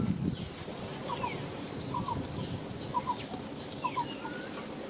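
Outdoor ambience of bird calls and insects: one bird repeats a short double note about once a second, among fainter falling whistles and a high insect chirring. A low rustling handling noise sits at the start.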